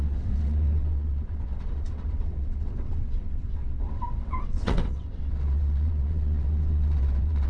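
1939 Ford truck's flathead V8, fitted with Offenhauser heads and twin single-barrel carbs, running at low speed and heard from inside the cab as a deep steady rumble. Its pitch drops about half a second in and rises again in two steps later on. A brief sharp noise cuts in about four and a half seconds in.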